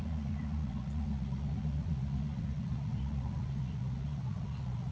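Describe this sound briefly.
Air-conditioner condenser unit humming steadily, a low hum with a few overtones, while its condenser fan blade stands still.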